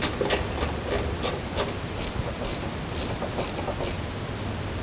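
Nylon zip tie being tightened around an ABS sensor wire, its ratchet giving a string of short, irregular ticks at about two to three a second.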